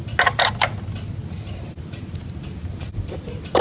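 A few light clicks and taps of a plastic toy figure being handled and moved across a surface: several about half a second in and one more near the end, over faint room noise.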